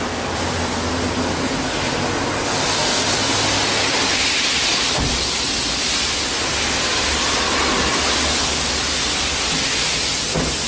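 Steady rushing hiss of compressed air from a car-wash air hose cleaning a car's interior, brightening about two and a half seconds in, over a low hum. Two dull thumps, about four and a half and ten and a half seconds in.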